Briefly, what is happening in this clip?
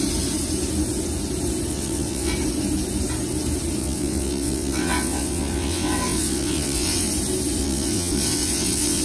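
Steak searing in a cast-iron skillet: a steady sizzle over a low rumble, with metal tongs clicking against the pan.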